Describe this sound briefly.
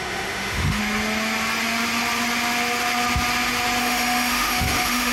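Small electric fan motor with a plastic blade spinning up.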